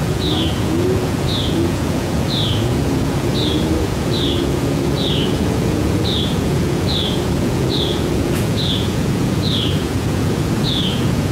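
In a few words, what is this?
bird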